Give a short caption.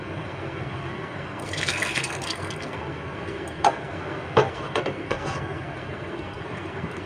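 Milk pouring from a can into a metal pot.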